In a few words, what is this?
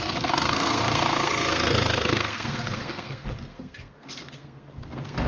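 power tools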